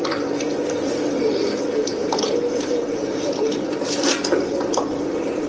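Wet kissing sounds: a few scattered lip smacks over a steady background hum.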